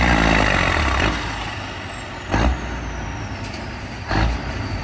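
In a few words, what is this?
semi truck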